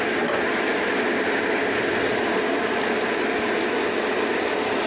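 Onions and ground spice paste sizzling steadily in hot oil in a frying pan, with a faint steady hum underneath and a small click about half a second in.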